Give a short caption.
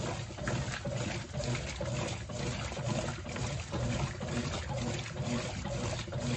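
Brastemp Total BWL09A top-loading washing machine agitating its load in the rinse on the 'turbo' setting: water and clothes churning with a steady, rapid rhythm.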